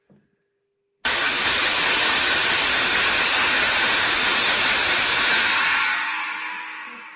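Air horn blast, so loud the recording overloads into a harsh, hissing roar. It starts suddenly about a second in, holds steady for about five seconds, then fades and cuts off.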